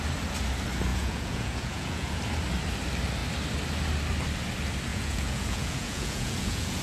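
Steady outdoor city street noise: a continuous deep rumble under an even hiss, with no distinct events.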